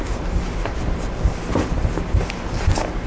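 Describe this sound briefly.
Dough being kneaded by hand inside a silicone kneading bag on a wooden cutting board: irregular dull thumps and rubbing as the bag is pressed, folded and set down.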